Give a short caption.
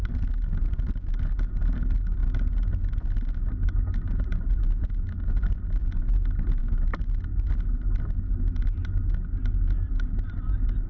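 Cargo bicycle rolling over pavement: a steady low rumble of wind and road noise on the bike-mounted camera, with frequent small rattles and clicks from the bike.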